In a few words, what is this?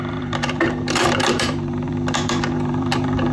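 record player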